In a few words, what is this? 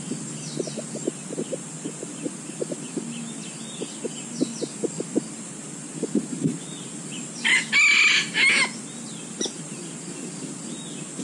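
rooster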